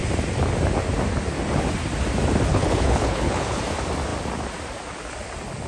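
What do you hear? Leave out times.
Ocean surf washing in along the beach, with wind buffeting the microphone.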